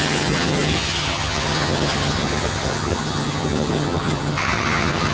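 Muddy snowmelt water gushing over a concrete outlet in a heavy torrent: a loud, steady rush that drops to a quieter rush after about a second and a half, with a few low knocks on the microphone about half a second in.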